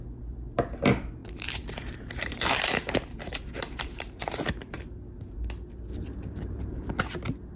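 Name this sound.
booster pack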